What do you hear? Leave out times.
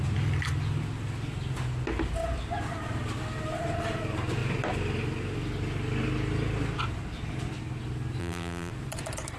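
Small plastic camera parts clicking and rattling in the hands as a mini tripod is taken off a DJI Pocket 2 and a neck-mount frame is handled.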